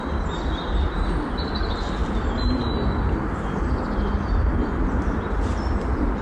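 Woodland ambience: faint, high bird chirps come and go over a steady low rumble and hiss.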